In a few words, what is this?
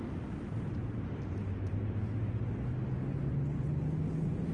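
engine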